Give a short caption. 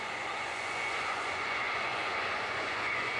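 McDonnell Douglas MD-11 freighter's three jet engines spooling up for takeoff.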